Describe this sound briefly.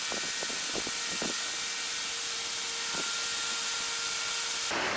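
Steady hiss of background noise.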